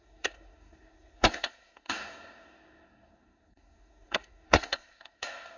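Umarex Beretta PX4 Storm CO2 air pistol firing two shots, each a sharp crack with a couple of quick clicks. About half a second after each shot comes a metallic hit on the target that rings and fades over about a second.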